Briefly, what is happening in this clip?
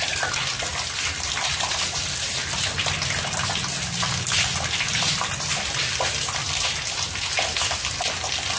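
Rainwater running off the side of a terrace and splashing steadily onto wet ground during light rain, with many small drop ticks scattered through it.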